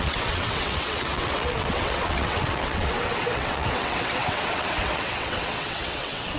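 Steady rushing of a mountain creek, with low, irregular buffeting of wind on the microphone.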